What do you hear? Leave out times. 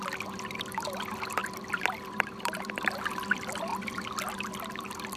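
Water gurgling and splashing in the wake behind a moving boat, over a steady motor hum.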